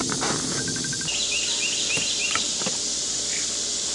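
Steady high insect drone, with a bird calling a quick run of short falling chirps from about a second in until past the middle. A few faint clicks near the start.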